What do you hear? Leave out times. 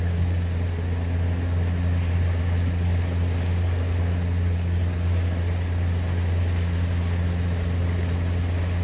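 Motorboat engine running at a steady speed, a loud, even low drone with fainter steady tones above it.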